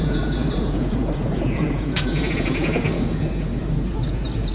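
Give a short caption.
Tropical forest ambience: insects chirping in short rapid trains of pulses and other brief animal calls over a steady background hiss.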